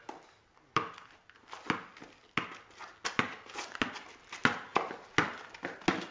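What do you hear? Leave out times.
Basketball being dribbled on a paved driveway.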